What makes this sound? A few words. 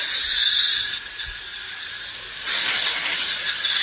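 hose spray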